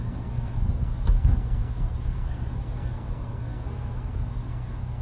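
A steady low engine rumble with a faint hum over it, and one brief knock a little over a second in.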